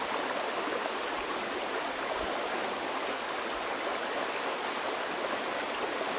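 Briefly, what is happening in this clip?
Shallow river running over stones.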